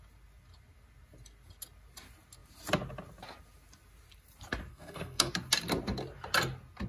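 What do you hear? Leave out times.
Scattered sharp metal clicks and clinks from hand tools and brake-caliper hardware being handled.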